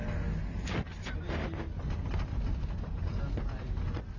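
Low, steady rumble of a minibus's engine and tyres heard from inside the cabin, with a few sharp knocks and rattles from about a second in. Faint passengers' voices are mixed in.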